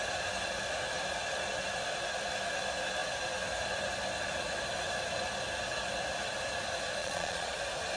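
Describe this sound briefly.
Steady rushing hiss of water flowing through a fire sprinkler pipe from an opened valve, simulating a broken sprinkler head so the water-flow switch trips after its timer delay.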